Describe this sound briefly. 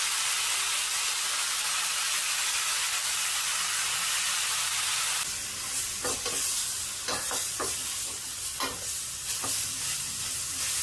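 Pork pieces sizzling as they are sautéed with onion and tomato in a wok, a steady frying hiss. A metal ladle scrapes and clinks against the wok as the meat is stirred.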